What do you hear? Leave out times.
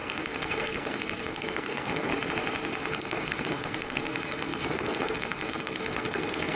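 Stick-welding arc of a nickel-55 (ENiFe-CI) cast iron electrode crackling steadily as one continuous bead is run across a cast iron exhaust manifold.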